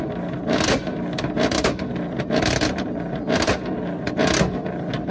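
A car engine running steadily, with short rushes of noise coming every half second to a second and standing out above it.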